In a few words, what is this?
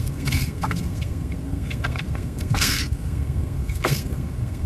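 yarn sewing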